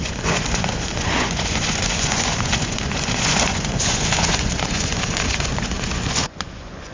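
Wood campfire crackling, with many small sharp pops and snaps over a steady hiss. It stops abruptly about six seconds in, leaving a fainter steady hiss.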